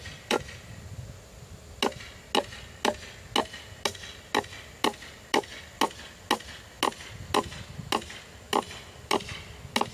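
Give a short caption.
Hammer blows on a wooden fence corner post: four quick strikes, a short pause, three more.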